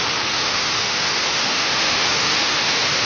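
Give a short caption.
Heavy rain pouring with a steady hiss.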